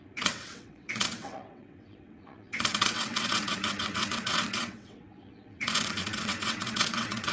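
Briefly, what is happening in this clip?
MIG welding arc on steel, tack-welding stair brackets to a square steel tube.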